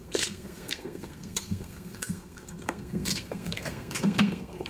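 Close-miked eating of snow crab: a string of irregular sharp clicks and cracks from handling the shells and from the mouth, a few in each second.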